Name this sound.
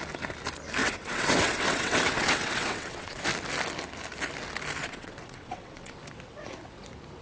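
cat tunnel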